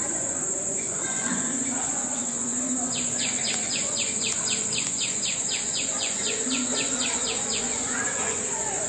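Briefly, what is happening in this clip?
Night insect chorus: a steady high-pitched trill runs throughout, broken by several bursts of rapid pulsing from another insect.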